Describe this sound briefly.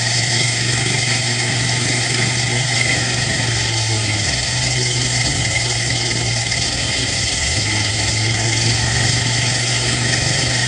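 Small alcohol-fired model Stirling engine running steadily at speed while driving its little generator: an even mechanical running sound with only slight swells in level.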